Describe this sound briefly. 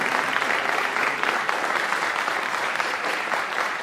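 Audience applauding.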